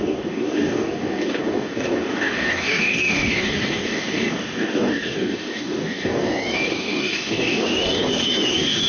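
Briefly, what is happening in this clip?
Small Jet100 model jet turbine on a Swift glider whining with a rushing exhaust noise; its pitch wavers.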